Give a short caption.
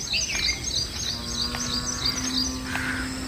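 Several birds calling in the open: quick repeated high chirps and trills with shorter calls between them, over a low steady rumble of outdoor air.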